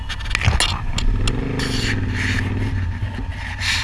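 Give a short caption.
Cruiser motorcycle riding along a road, heard from a handlebar-mounted camera: low engine rumble mixed with wind noise on the microphone.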